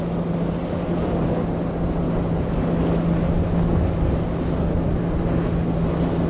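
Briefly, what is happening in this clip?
Outboard-powered center-console boat running at speed through choppy water, its hull splashing over the waves, with wind buffeting the microphone.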